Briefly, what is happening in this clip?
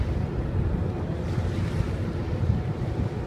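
Wind rumbling on the microphone, with small waves lapping at the riverbank.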